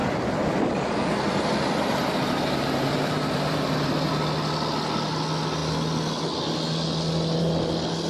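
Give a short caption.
Heavy-haulage trucks' diesel engines running under load as they pull oversize loads past, with tyre and road noise.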